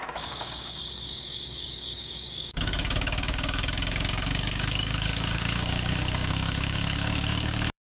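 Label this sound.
engine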